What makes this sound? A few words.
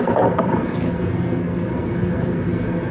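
bread knife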